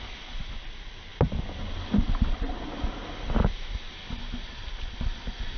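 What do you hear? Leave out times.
Steady rush of water from a sailing catamaran moving fast through rough seas, its wake churning off the stern. Several sharp thumps break through.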